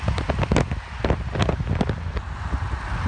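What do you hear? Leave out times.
Wind buffeting the microphone with many short crackles, over the rumble of road and traffic noise from a car driving along a multi-lane road.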